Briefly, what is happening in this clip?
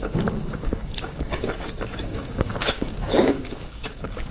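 Close-miked eating sounds: crunchy bites and wet chewing of sauced fried chicken.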